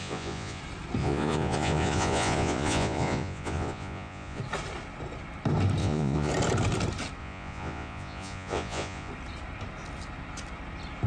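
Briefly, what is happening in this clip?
Rear-load garbage truck running its packer cycle: the engine speeds up in steps and holds while the hydraulic packer blade sweeps and compacts the load.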